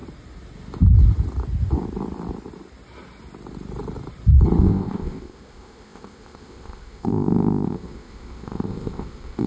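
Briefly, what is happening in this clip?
Ragdoll cat purring loudly while being massaged.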